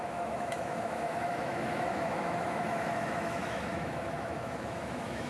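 Deutsche Bahn Intercity train moving along a station platform: a steady rumble of the coaches with a steady high-pitched whine over it.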